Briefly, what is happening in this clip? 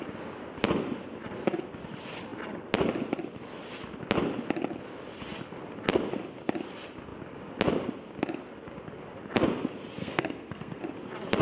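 A 300-shot fireworks cake firing its shots in sequence.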